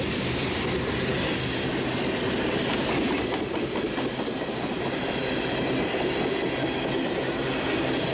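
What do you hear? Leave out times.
Freight train passing: steady rumble of steel wheels on the rails as covered hoppers, tank cars and steel-coil cars roll by.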